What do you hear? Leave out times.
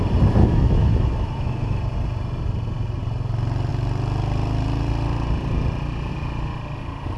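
Yamaha XT 500's air-cooled single-cylinder four-stroke engine running under way, mixed with heavy wind rush on the microphone.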